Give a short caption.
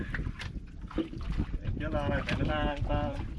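Wind buffeting the microphone in an open boat at sea, a dense low rumble with scattered knocks.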